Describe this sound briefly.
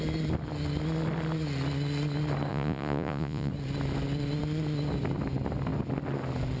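FPV multirotor drone's electric motors and propellers buzzing, recorded by the camera on the craft.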